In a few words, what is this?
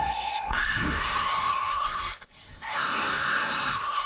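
scream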